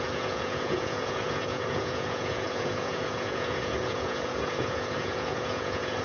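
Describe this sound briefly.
Aquarium pump running with a steady hum, over the even hiss of bubbling tank water.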